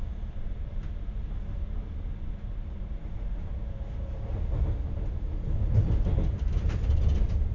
Neumünster, Deutschland - 6 minutes on a train
About 6 minutes of a rather quiet train ride until arriving in Neumünster and the quietness is over. Rumbling, creaking, squeaking, announcement of next stop, doors, new loud passengers.
Zoom H6 recorder x/y capsule
18 December, 10:42